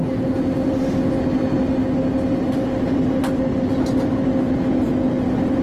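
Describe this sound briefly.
Cabin noise inside an Airbus A321neo descending on approach: a steady rush of engine and airflow noise with a constant low hum and a fainter higher tone above it.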